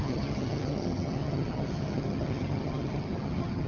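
Shopping cart rolling across a store floor, a steady low rumble with a continuous light rattle, over the hum of the store.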